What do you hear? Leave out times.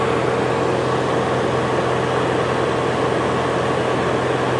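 Cessna 177RG Cardinal's four-cylinder Lycoming engine and propeller running steadily in cruise, heard from inside the cabin as a loud, constant drone.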